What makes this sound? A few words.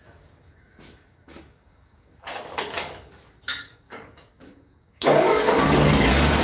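tractor engine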